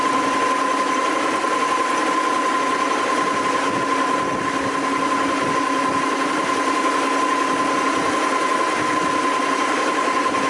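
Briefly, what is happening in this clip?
Quick Wood RO1100 brush sander running steadily with its conveyor feed belt moving: an even machine noise with a constant high-pitched whine.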